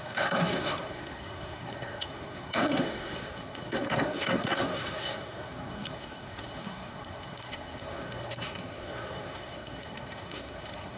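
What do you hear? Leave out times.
Wood fire crackling.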